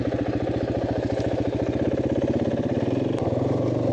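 KTM 500 single-cylinder four-stroke motorcycle engine running at low revs with an even, rapid beat of firing pulses, a little louder from about three seconds in.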